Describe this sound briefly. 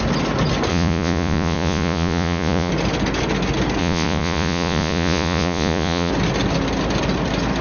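Engine running steadily with a rapid, even ticking.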